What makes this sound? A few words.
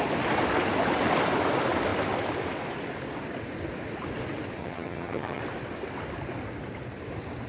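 ocean waves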